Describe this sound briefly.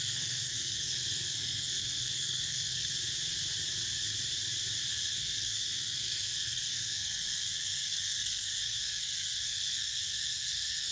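Steady, unbroken high-pitched insect chorus, with a low steady rumble underneath.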